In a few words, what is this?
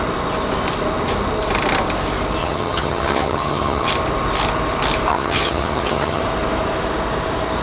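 backrest fitting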